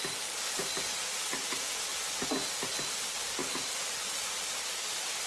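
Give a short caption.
Browned ground-beef Salisbury steak patties sizzling steadily in a slow cooker's searing pot, with scattered small pops and ticks.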